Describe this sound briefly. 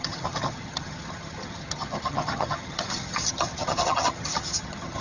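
Trayvax bullet space pen, a pressurized-ink ballpoint, scratching across oil-smeared paper in a few short spells of strokes as it is pressed hard to make it write on the grease.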